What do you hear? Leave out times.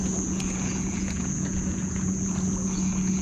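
A steady low hum with a steady high insect drone above it, over wind rumbling on the microphone.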